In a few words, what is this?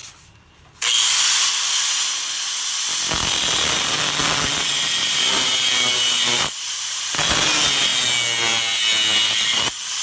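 angle grinder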